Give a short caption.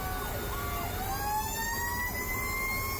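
Fire apparatus siren heard from inside the cab.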